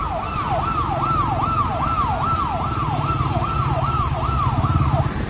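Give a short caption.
Emergency vehicle siren in a fast yelp.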